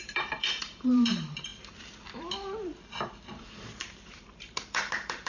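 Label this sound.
clapping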